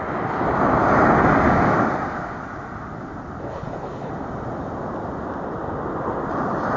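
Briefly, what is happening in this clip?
Ocean surf.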